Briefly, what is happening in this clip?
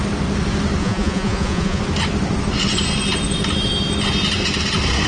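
Hero XPulse 200's single-cylinder engine idling steadily close by, with an even, unchanging hum.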